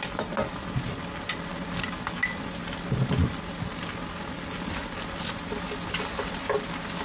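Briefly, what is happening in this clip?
Chicken and vegetables sizzling in a hot wok as they are stir-fried, with a steady frying hiss and frequent sharp clacks and scrapes of the spatula against the pan.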